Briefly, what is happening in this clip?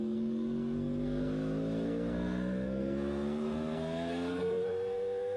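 2015 Yamaha R1's crossplane inline-four engine heard from on board, revving up and falling away again and again as the bike accelerates, changes gear and slows for corners. The pitch climbs in long rises and drops sharply at each gear change.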